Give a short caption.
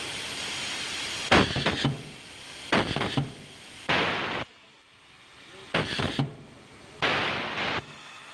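Pneumatic cable insulation cutting machine cycling: about ten sharp bursts as its air cylinders clamp and cut, each with a short hiss of compressed air, several in quick pairs, over a steady hiss.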